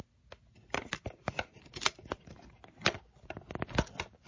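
Hard plastic toy being handled: a quick, irregular run of small clicks and knocks, the loudest knock about four seconds in.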